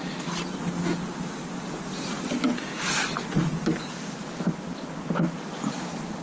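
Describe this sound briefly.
Scattered light clicks and knocks from handling a small plastic paddle fin and setting it against the fin box on a board's deck.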